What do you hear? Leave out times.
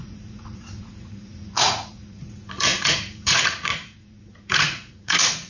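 Steel parts of an AK-74 rifle's action being worked by hand: a string of about a dozen sharp metallic clicks and clacks, unevenly spaced. Three of them are louder, with a short ring.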